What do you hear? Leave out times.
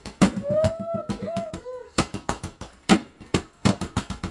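Drum kit being played: fast, uneven strokes on drums and cymbals.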